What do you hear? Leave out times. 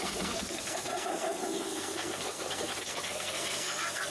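Pressure washer jet hissing steadily as it blasts caked dust off a plastic vacuum-cleaner housing.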